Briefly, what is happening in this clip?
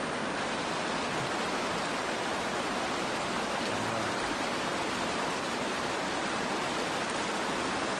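Fast-flowing mountain stream rushing over rocks, a steady, even rush of water.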